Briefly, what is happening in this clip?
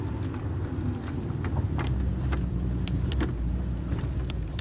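Small petrol engine running steadily.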